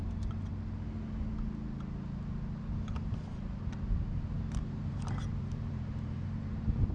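Scattered light clicks and taps of a plastic cartridge oil filter element and its housing cap being handled, over a steady low hum.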